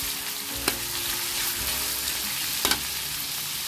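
Chicken and shrimp sizzling as they fry in sambal in a pan, stirred with a utensil that knocks against the pan about a second in and twice close together near three seconds.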